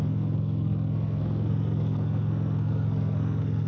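Motorcycle engine running steadily at highway cruising speed, a constant low drone, with wind and road rush over it.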